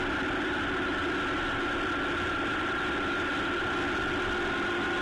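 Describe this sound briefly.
Honda Gold Wing motorcycle cruising at a steady speed, its engine running at an even note.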